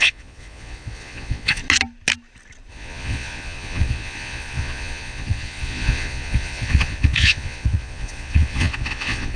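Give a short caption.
Snowboard sliding and scraping over snow in a steady hiss, with gusty rumble from air rushing over the camera microphone.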